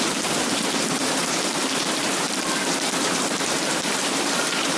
SQN, Brasília, DF, Brasil - Rain and Thunders
Rain and thunders in the nightfall in Brasília, Brazil.
Brasilia, Federal District, Brazil, 14 February 2014, ~18:00